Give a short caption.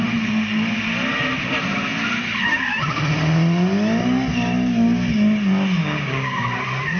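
BMW E30 M3 rally car doing donuts: its engine revs rise and fall over and over while the rear tyres squeal and skid on the tarmac.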